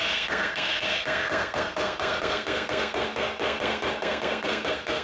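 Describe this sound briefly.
Polished body hammer tapping rapidly on a car's sheet-metal fender.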